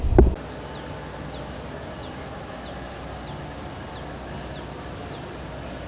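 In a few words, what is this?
animal call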